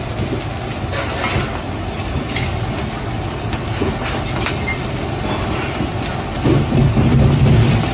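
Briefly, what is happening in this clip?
Boiled noodles frying in oil in a large wok over a high gas burner.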